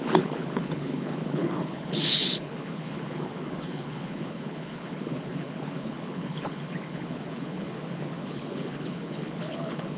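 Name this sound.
bird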